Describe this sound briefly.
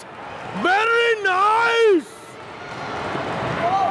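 Basketball dribbling and sneakers squeaking on a gym's hardwood court during a game, over spectators' chatter in an echoing hall. Short high squeaks come now and then.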